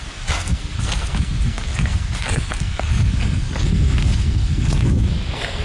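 Footsteps crunching through dry fallen leaves, irregular steps a few times a second over a low rumble.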